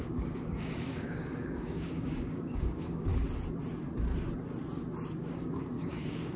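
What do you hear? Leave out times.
White block eraser rubbing back and forth over a sketch on drawing paper.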